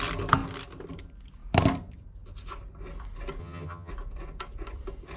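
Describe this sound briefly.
Socket ratchet wrench clicking in quick runs as it works the arbor bolt of a Yato YT-82181 cut-off saw's abrasive disc, with single metal knocks and clatter as the disc and its flange are handled.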